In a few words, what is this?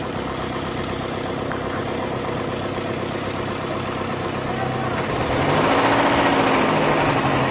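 vehicle engine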